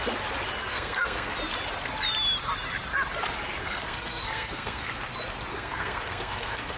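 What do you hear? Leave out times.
Outdoor nature ambience of birds calling.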